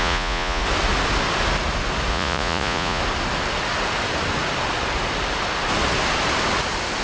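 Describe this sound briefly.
Small waves breaking and washing up on a sandy shore: a steady rush of surf that swells and eases as each wave comes in, with some wind rumbling on the microphone.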